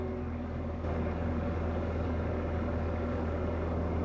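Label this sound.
excavator engine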